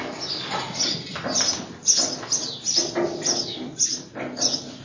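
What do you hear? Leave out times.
Small birds chirping steadily.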